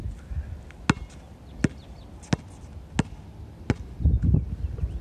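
A basketball being dribbled on a hard outdoor court: five sharp bounces at an even pace, about one every 0.7 seconds. A short low rumble comes about four seconds in.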